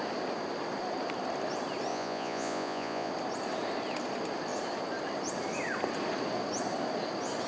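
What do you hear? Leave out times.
Steady high insect drone, like crickets, over an even low background hum.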